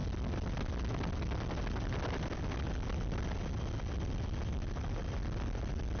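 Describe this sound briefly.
Helicopter engine and rotor noise, heard from aboard the aircraft: a loud, steady, deep rumble that does not change.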